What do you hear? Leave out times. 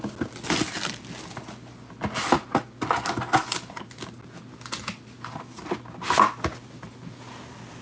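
Hands opening a Panini Origins basketball card hobby box and handling its foil-wrapped pack: irregular crinkling and crackling of packaging, with sharp clicks and knocks.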